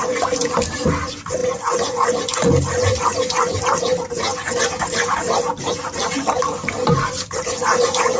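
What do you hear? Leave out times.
Wooden spoon stirring thickening gravy in a stainless steel pot: wet sloshing with the spoon scraping and knocking against the pot.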